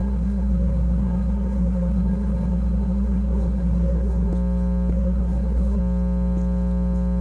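Steady electrical mains hum, with a few faint ticks from a marker writing on a whiteboard in the middle.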